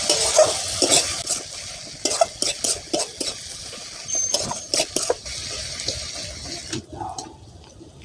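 Long metal spatula scraping and clinking against a metal kadai in quick, irregular strokes while stirring a thick frying masala; the strokes thin out near the end.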